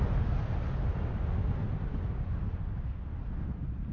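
Wind buffeting the microphone of a camera carried on a moving electric scooter: a steady low rumble.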